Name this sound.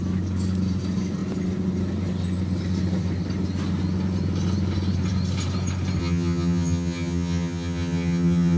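motor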